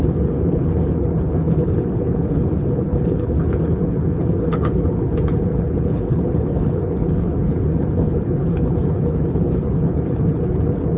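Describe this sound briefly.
Steady low drone inside an Airbus A321 cabin in flight: engine and airflow noise.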